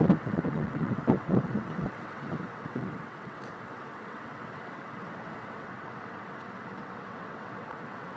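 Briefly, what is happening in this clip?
Car travelling along a highway.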